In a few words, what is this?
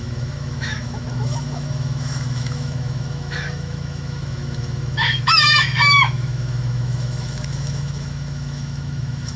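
rooster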